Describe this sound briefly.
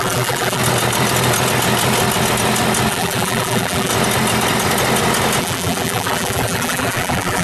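Suzuki DT15C 15 hp two-stroke outboard engine, test-run with its leg in a tub of water, running steadily.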